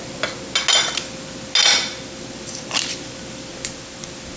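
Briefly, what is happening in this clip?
Butter wrapper paper crinkling and a spatula scraping and tapping at a stand mixer's metal bowl as sticks of butter are put in: a scatter of short crackles and clicks.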